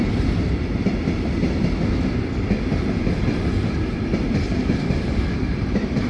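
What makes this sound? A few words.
freight train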